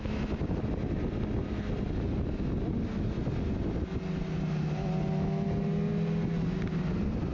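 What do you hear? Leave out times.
Motorcycle engine running at speed, its pitch rising several times as it accelerates and dropping back between, over a heavy rush of wind on the microphone.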